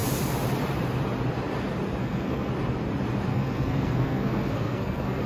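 New York City subway train pulling into a station and slowing along the platform: a loud, steady rumble of wheels and traction motors, with a brief hiss at the very start.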